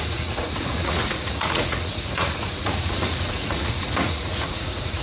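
Bundled PC power-supply cables handled and twisted together against the steel case, giving a few faint clicks, the clearest about four seconds in, over quiet room hiss.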